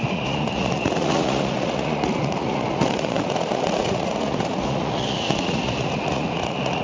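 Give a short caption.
Fireworks going off in a dense, unbroken barrage of crackling and bangs from rockets and firecrackers.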